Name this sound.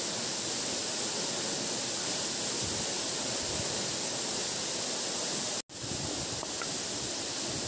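waterfall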